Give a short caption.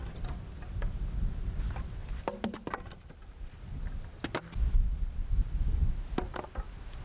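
Wooden planks and logs knocking and clattering wood on wood as they are picked up from a pile and thrown down onto another pile, about a dozen irregular knocks.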